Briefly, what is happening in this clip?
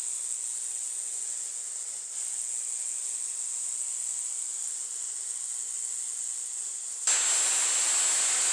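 Homemade 15 kV DC spark gap with a beer-bottle capacitor bank firing continuously across a short, fat half-inch gap: a loud, steady noise.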